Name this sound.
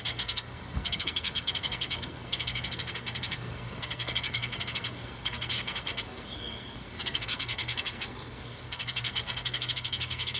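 animal calls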